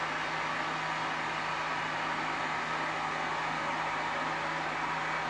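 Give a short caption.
CNC mill cutting a full-width slot in cast iron with a 3/4-inch Kennametal HARVI I TE end mill at 1528 rpm: a steady, even machining noise that does not change.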